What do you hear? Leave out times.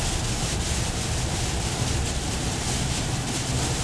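Steady rumble of road and wind noise inside a moving vehicle's cabin.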